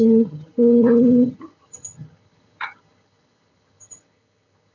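A woman's voice humming a few short steady notes, then a few sharp computer mouse clicks.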